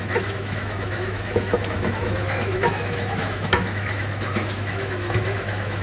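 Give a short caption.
A spatula stirring cubed potatoes and minced meat in a metal pot, scraping through the food with a few sharp knocks against the pot, over a faint sizzle and a steady low hum.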